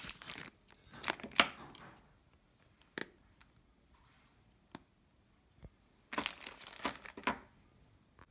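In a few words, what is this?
paper bag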